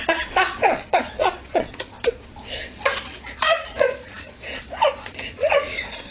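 A woman laughing hard in a long run of short bursts, each falling in pitch.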